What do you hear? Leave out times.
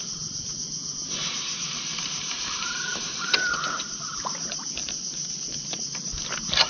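Steady high insect chorus.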